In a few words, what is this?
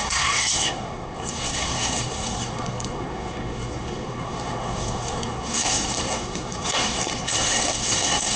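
foil pan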